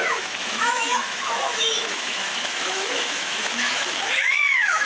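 Beef and spinach stew simmering in a pan with a steady hiss, while a high child's voice calls out in the background, one rising-and-falling cry near the end.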